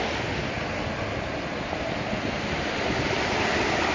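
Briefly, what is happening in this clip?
Small waves washing on the shore, with wind on the microphone.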